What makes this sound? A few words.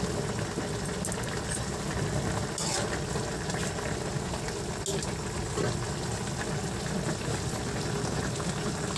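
cooking utensils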